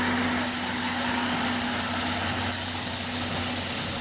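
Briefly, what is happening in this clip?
C11 tank steam locomotive pulling out of a station with its train.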